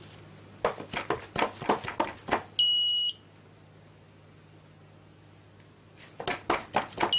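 A quick run of about eight sharp, loud impacts, then the installation's Arduino-driven buzzer gives a high steady beep for about half a second: its alarm that the sound reaching its microphone has passed the noise limit. The same happens again, with the buzzer starting near the end, over a low steady hum.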